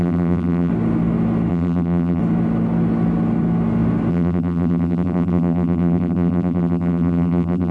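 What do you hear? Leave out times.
Boeing 747-400 cabin noise beside the wing: the steady, loud sound of its General Electric CF6-80C2 turbofan engines and rushing air, with a constant low drone underneath.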